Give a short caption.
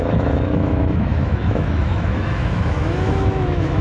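Fireworks display on the Burj Khalifa heard from a distance: a continuous low rumble of many bursts running together.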